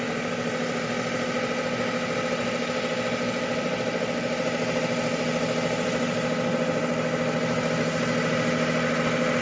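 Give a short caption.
Heavy truck's engine running under load, growing gradually louder.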